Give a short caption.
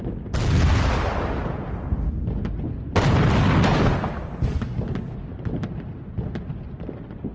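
Heavy artillery booms.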